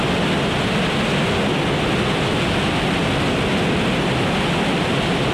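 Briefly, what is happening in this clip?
Relativity Space Aeon R liquid-oxygen/methane rocket engine firing on a test stand during a full-duration hot-fire test: a loud, steady, even rush of exhaust noise that holds constant throughout.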